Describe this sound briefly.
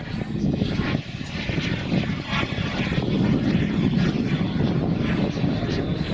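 Radio-controlled scale model T-33 jet flying overhead, its engine a steady rushing noise with a faint high whine above it.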